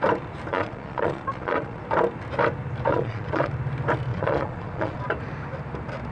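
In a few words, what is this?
spring rider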